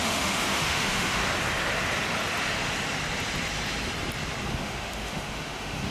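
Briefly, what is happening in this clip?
Traffic noise with tyres hissing on a wet road.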